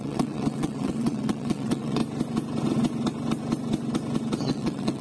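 Vespa PX two-stroke single-cylinder engine idling steadily, with an even run of firing pulses, its ignition timing just set to 22 degrees before top dead centre after running too advanced. The sound cuts off abruptly near the end.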